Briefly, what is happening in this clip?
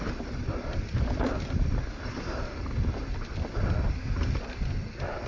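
Mountain bike descending a dirt singletrack: wind rumbling on the camera microphone, with tyres on the trail and frequent knocks and rattles from the bike over roots and rocks.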